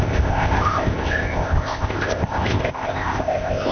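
Indistinct talk from several people close by, in short, overlapping bits, over a steady low rumble.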